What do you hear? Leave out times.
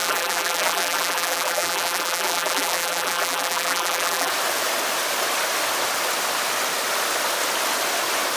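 Shallow rocky stream running over small cascades: a steady, even rush of flowing water.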